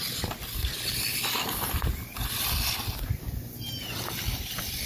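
Toy RC monster truck's small electric motor and gears whirring as it drives over grass, easing off about two and a half seconds in, with a few clicks.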